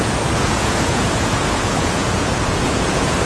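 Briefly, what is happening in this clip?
Loud, steady rush of fast-flowing floodwater, an even roar of water with no let-up.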